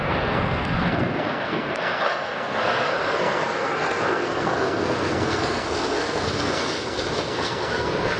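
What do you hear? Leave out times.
Airbus A330 twin-engine jetliner on final approach to landing.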